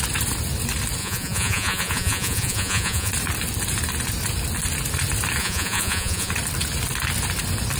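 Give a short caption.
Bonfire of brush and branches crackling and popping over a steady rush of flames.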